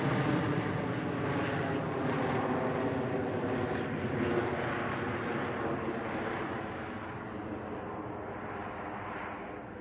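Jet noise from the Frecce Tricolori formation of Aermacchi MB-339 trainers climbing away overhead: a steady drone with a hum of several even tones, slowly fading as the aircraft draw off.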